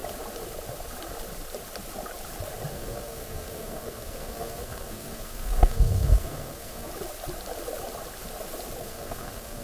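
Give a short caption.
Muffled underwater noise picked up by a camera in its waterproof housing: a steady, dull, watery rumble with a few soft low thumps.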